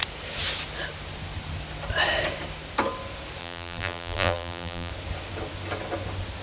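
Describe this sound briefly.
Metal-on-metal clinks, clicks and short scrapes from a wrench and a three-jaw bearing puller as the puller's screw is tightened to draw a stuck bearing race off a trailer axle; the sounds come at irregular moments rather than in a steady rhythm.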